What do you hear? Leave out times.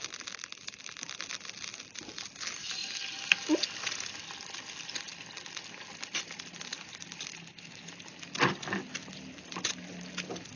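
A few scattered clicks and taps.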